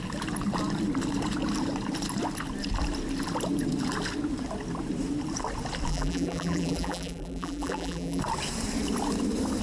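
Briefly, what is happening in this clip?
A hooked brown trout splashing at the surface of a small creek as it is reeled in, quiet throughout.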